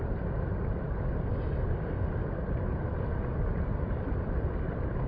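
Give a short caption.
Steady low rumble of distant ocean surf breaking on the shore, an even wash of noise with no distinct events.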